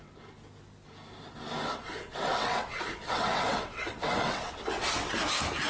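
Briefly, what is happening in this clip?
Hand plane scraping over a wooden board in a long run of quick back-and-forth strokes, taking off shavings.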